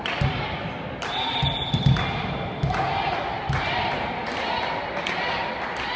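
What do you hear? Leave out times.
Volleyballs being hit and bouncing on a sports-hall floor, a string of sharp smacks that ring in the big hall.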